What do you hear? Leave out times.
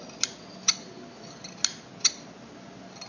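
Solingen steel scissors worked open and shut in the air, the blades giving sharp metallic snips.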